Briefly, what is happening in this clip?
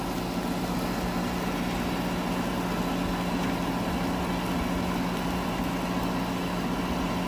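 Air fryer's fan motor running with a steady hum.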